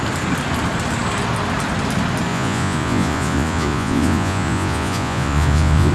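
Wind rushing over the microphone, a steady noise with uneven low buffeting that grows stronger near the end.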